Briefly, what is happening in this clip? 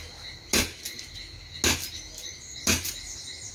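Steady high insect trilling, broken by sharp knocks of wood being chopped for kindling.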